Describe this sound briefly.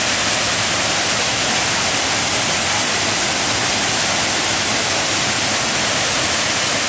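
Main Banyu Wana Amertha waterfall, several strands of water pouring down a cliff into a plunge pool, making a steady, unbroken rush.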